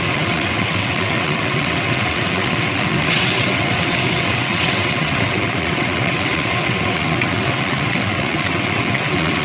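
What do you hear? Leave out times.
Thick red spice sauce cooking down in a wok over a gas burner, a steady sizzling and bubbling with the burner's rush underneath. A wooden spatula stirs it now and then, with a few faint scrapes.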